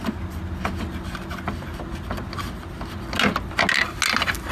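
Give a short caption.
Small metallic clicks and plastic rattles of screws being worked loose from the outside door-handle housing on a Chevy Silverado rear door.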